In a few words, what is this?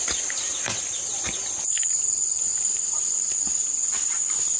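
insects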